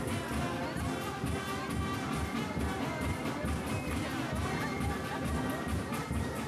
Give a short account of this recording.
Célébration du Saint Marcel patron protecteur de la ville, Celebration of Saint Marcel patron saint of the city